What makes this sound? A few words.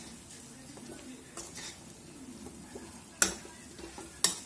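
ladle stirring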